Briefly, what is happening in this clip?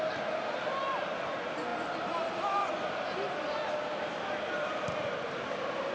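Football stadium crowd ambience: a steady hum of many voices from the stands during live play.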